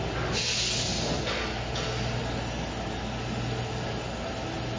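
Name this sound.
compressed air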